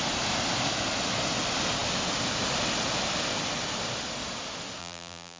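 Waterfall: a steady rush of falling water that fades away over the last second or so.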